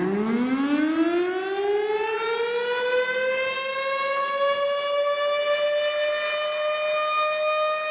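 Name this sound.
siren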